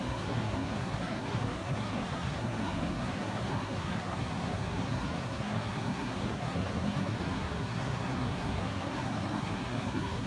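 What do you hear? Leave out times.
Rapids of a rocky mountain river rushing steadily over boulders, an even, unbroken wash of water noise.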